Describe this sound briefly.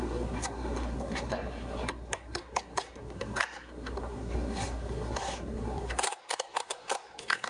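Plastic toy police car handled and turned over by hand: many plastic clicks, knocks and scrapes.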